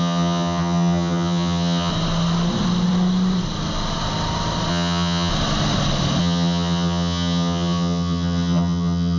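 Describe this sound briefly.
Porsche GT3 Cup rally car's naturally aspirated flat-six at full power, heard onboard: the engine note climbs hard through the revs and drops back at each upshift, over and over.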